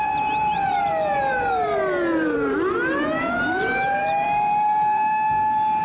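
Japanese fire engine siren sounding. It holds a steady wail, then falls away over about two seconds and winds back up to the same pitch, with overlapping wails a moment apart.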